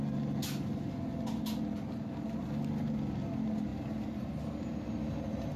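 Engine of a 2010 Nova Bus LFS articulated city bus running steadily, with two short hisses of air about a second apart.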